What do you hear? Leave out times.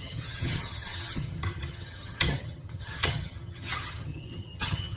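Fingers pressing and rubbing buttery biscuit crumbs into a glass tart dish to form a crumb base.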